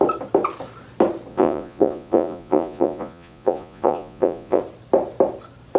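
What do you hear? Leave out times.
Dry-erase marker tapping dots onto a whiteboard.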